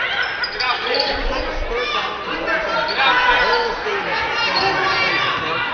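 Basketball being dribbled on a hardwood gym floor, with sneakers squeaking and players' and spectators' voices echoing in the gym.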